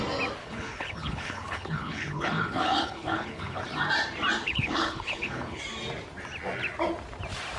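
A group of ducklings peeping, many short high chirps overlapping one another, with lower animal calls underneath.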